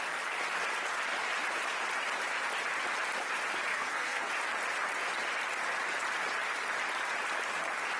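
Sustained applause from a theater audience, steady and even throughout.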